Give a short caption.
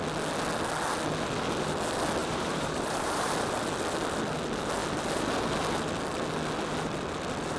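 Onboard audio from an E-flite Apprentice electric RC trainer plane in flight: heavy wind rush over the microphone.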